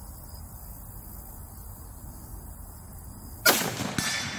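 A single rifle shot from a Henry X Model lever-action .30-30 firing a Hornady LEVERevolution round: one sharp, loud crack near the end, a second fainter crack about half a second later, and a fading echo.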